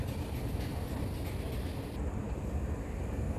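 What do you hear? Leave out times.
Steady low rumble of a moving passenger train heard from inside the carriage.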